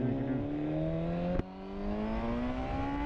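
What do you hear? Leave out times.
2016 BMW S1000RR's inline-four engine accelerating, its pitch climbing steadily.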